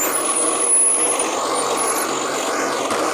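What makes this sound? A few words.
garbage truck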